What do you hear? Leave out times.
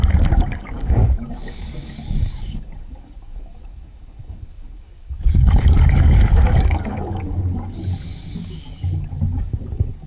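Scuba diver breathing through a regulator underwater: a low rumble of exhaled bubbles.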